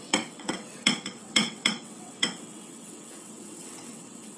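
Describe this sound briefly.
Glass bowl knocked repeatedly against the rim of a stainless-steel mixer-grinder jar while wheat flour is tipped in.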